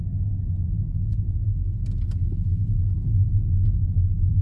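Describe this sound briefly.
Car driving, heard from inside the cabin: a steady low rumble of engine and road noise, with a few faint clicks.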